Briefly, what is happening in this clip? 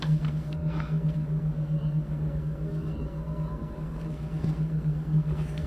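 A steady low hum.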